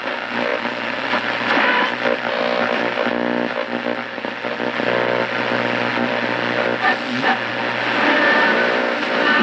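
Hallicrafters S-38D tube shortwave receiver tuned slowly across the 49-metre band through its speaker: a steady wash of static with fragments of station audio and whistle tones fading in and out as the dial moves.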